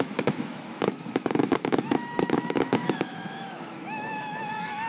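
Aerial fireworks going off: a rapid string of sharp bangs and crackles for about three and a half seconds, then a steady high whistle that ends in a bang near the end.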